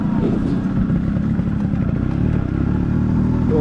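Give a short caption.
Yamaha RX100's two-stroke single-cylinder engine running steadily as the motorcycle is ridden along.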